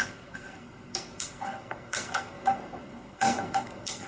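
Small 3D-printed plastic parts being handled on a 3D printer's print bed: about ten light, irregular clicks and taps, the loudest about three and a half seconds in.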